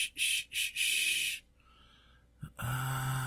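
A quick run of short, hissy noises close to the microphone for about two seconds, then a near-quiet pause and a drawn-out spoken "uh" near the end.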